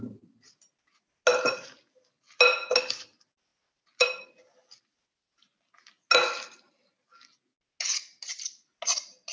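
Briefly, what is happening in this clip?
Kitchen utensils clinking and ringing against a metal tray and bowls as roasted leek is added to a salad.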